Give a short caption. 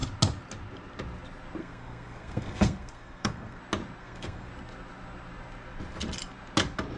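Metal clicks and clinks of pliers gripping and turning the nut on the liquid line's aluminum threads at an air handler coil, in short irregular bursts.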